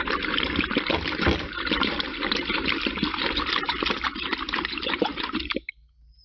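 Distilled water sloshing inside the cells of a 12-volt lead-acid car battery as it is rocked back and forth by hand, rinsing loose grime out of the cells. The sloshing stops abruptly about a second before the end.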